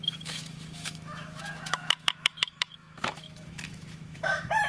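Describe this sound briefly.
A metal spoon clicking and scraping against a wooden mortar as a chili sauce is stirred and worked.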